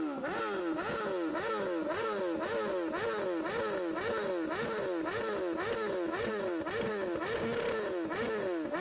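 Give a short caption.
BMW S1000RR inline-four sportbike engine revved hard while stationary.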